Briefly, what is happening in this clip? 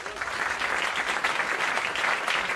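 Audience applause breaking out suddenly: many people clapping at once, a dense, even patter of claps.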